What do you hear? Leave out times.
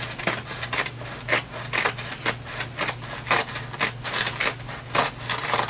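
Orange-handled scissors snipping through a sheet of canvas, cutting it to size for stretching.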